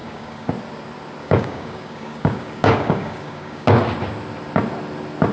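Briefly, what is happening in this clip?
Aerial firework shells bursting overhead.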